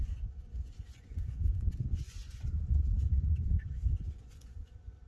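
Uneven low rumble of wind buffeting the microphone, with a few faint clicks as the metal fuel-return fitting and its spring are handled against the FASS pump block.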